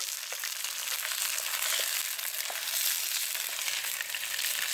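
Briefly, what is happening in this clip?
Chicken thighs frying in hot oil in a pan over a campfire: a steady sizzling hiss with many small pops and spits.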